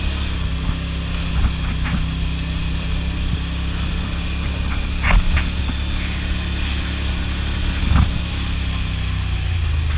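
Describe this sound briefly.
Polaris Sportsman 850 XP ATV engine running under way on a dirt trail, its pitch rising and falling with the throttle.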